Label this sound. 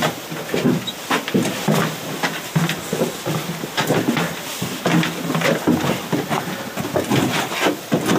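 footsteps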